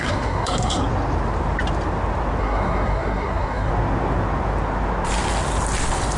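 Water from a watering can sprinkling and dripping onto plants: a steady trickle that turns hissier and a little louder about five seconds in. A short knock comes at the very start.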